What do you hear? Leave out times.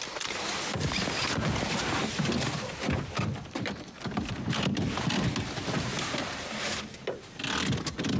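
Movement inside a car: clothing rustling, knocks against the seats and a car door as a passenger gets out, with many short clicks and thumps.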